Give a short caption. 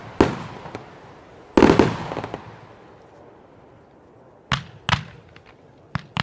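Professional display fireworks in a closing barrage.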